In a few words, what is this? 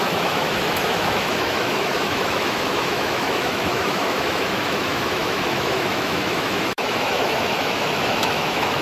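rushing noise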